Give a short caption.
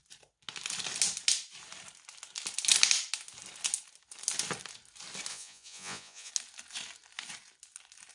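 Crunchy slime packed with tiny beads being squeezed, stretched and pressed by hands: dense crackling and popping clicks.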